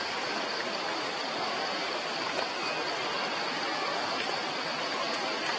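Steady outdoor background: an even rushing hiss with a constant high-pitched whine over it.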